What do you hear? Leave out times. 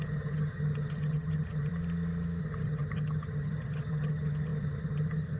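Engine and propeller of a flying boat (microlight wing over an inflatable hull) running steadily as it skims across the water.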